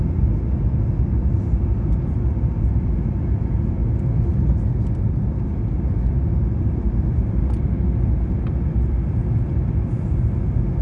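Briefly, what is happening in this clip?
Steady low rumble of engine and airflow noise inside a Boeing 737's cabin as it descends on approach to landing.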